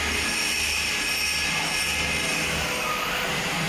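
CNC router running with its spindle spinning, a steady high-pitched whine over even machine noise and a low hum, with no cutting.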